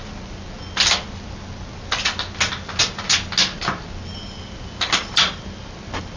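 Hen pecking in wood shavings: a string of short, sharp, irregular taps of her beak striking the floor, some coming in quick clusters of three or four.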